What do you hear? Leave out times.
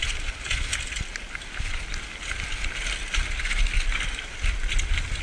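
Diamondback Recoil 29er mountain bike running down a rocky gravel singletrack: tyres crunching over stones, with many small rattles and clicks from the chain and frame. Wind rumbles on the camera microphone throughout.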